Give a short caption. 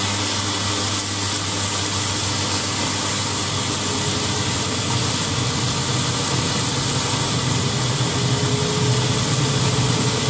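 Thin-sliced pork sizzling steadily in a hot nonstick frying pan as it fries.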